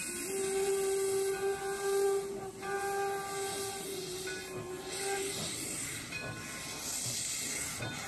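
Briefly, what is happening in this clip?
Steam whistle of a 19th-century 4-4-0 steam locomotive blowing one long blast over loud steam hiss.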